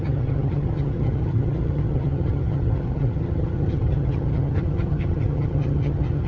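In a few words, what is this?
dog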